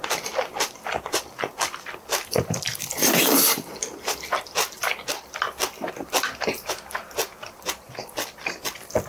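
Close-miked chewing of a mouthful of bibimbap with seasoned spring greens: many quick, wet smacks and crunches, with a louder noisy burst a little over two and a half seconds in.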